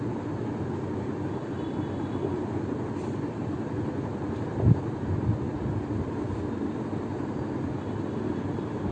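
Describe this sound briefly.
Steady background rumble.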